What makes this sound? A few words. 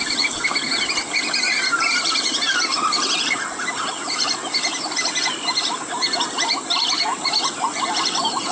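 insect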